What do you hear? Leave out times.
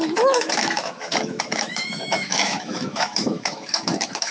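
Rigid plastic container and lid being handled: scattered sharp clicks and knocks of the plastic rim, with plastic film crinkling as it is peeled.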